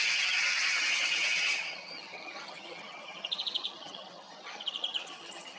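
European greenfinch singing: a loud, rapid buzzy trill for the first couple of seconds, then softer short trills of quick repeated notes and a brief high chirp near the end.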